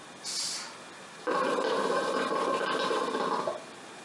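Hookah water bubbling in the base as smoke is drawn hard through the hose, a dense rapid gurgle lasting a little over two seconds and stopping shortly before the end. A short hiss comes first, about half a second in.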